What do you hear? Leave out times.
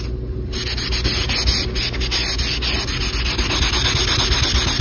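A metal mechanical pencil's lead scratching and rubbing on paper in continuous shading strokes, laid down with the side of the lead. The strokes stop briefly a few times, and there are a few light clicks.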